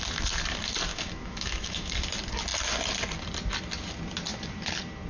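Foil wrapper of a 2021 Mosaic football card pack crinkling and being torn open by hand, with a loudest rip just before two and a half seconds in.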